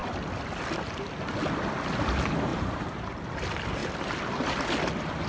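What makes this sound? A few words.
ocean waves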